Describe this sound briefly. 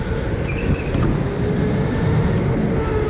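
Electric go-kart motor whining, its pitch rising and falling as the kart speeds up and slows through the corners, over heavy wind rumble on the helmet-mounted camera.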